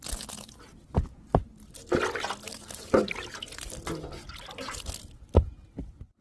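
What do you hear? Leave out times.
Water poured in a thin stream onto seedlings in wet soil, splashing and dripping irregularly.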